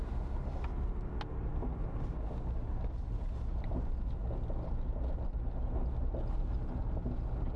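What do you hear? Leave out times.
Vehicle driving, heard from inside the cabin: a steady low engine and road rumble, with faint crackles of tyres rolling over a gravel drive.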